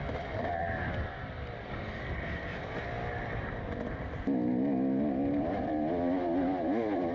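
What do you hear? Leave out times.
Off-road dirt bike engine being ridden hard, revving up and easing off again and again so its pitch keeps rising and falling.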